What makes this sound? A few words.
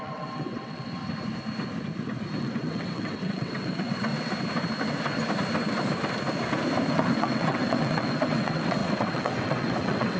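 steam locomotive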